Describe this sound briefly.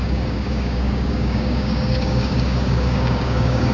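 A Fleetwood Southwind motorhome's engine rumbling as the coach drives slowly past at close range.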